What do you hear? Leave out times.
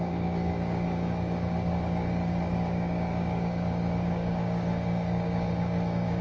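A steady mechanical hum made of several fixed tones, unchanging in pitch and level.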